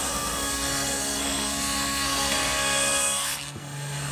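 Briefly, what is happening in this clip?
Table saw with a stacked dado blade: the motor starts up and runs.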